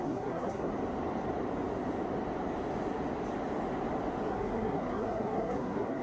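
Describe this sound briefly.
New York City Subway 1 train of R62A cars at the station.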